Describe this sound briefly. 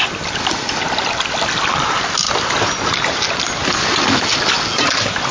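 Water lapping around a small fishing boat, with a few sharp clicks and knocks as a fish is played on rod and reel.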